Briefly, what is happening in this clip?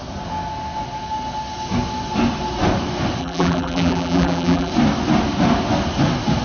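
Steam locomotive working: a short steady whistle tone.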